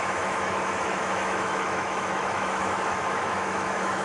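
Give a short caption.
Motorboat engine running steadily at cruising speed.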